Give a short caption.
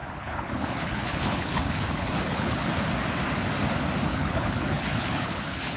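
Small surf breaking and washing up a sandy beach.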